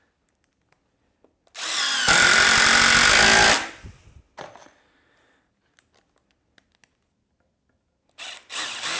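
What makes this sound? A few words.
cordless drill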